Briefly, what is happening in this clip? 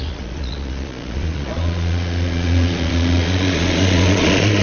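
A motor vehicle's engine hum grows steadily louder through the whole stretch, as a vehicle approaches.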